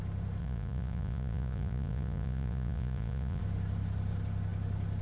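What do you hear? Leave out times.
A narrowboat's diesel engine running steadily underway, a deep even drone with no change in pace.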